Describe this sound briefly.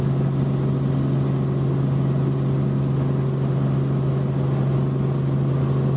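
Helicopter running steadily, heard from on board.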